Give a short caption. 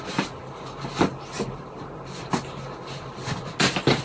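Scattered soft knocks and rustling as climbing shoes are handled and pulled on.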